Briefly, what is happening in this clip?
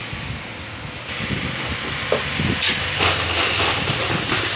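A hand socket spanner clinking and knocking against steel bolt heads and the painted metal frame of a baby warmer stand as the bolts are tightened.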